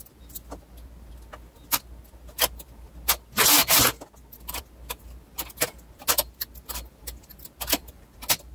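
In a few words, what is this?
knitting machine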